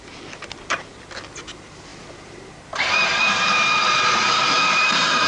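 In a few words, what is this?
jet engine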